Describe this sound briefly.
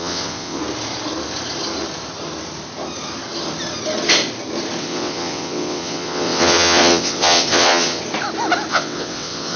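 Boni hockey-puck shooting machine running with a steady whir while pucks are fed in and fired.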